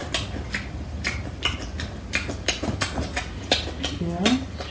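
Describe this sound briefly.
Open-mouthed chewing with wet lip smacks.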